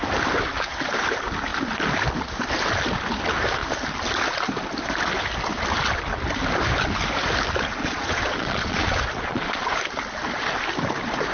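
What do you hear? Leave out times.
A person and a dog wading through shallow floodwater on foot, making a continuous run of splashing and sloshing steps.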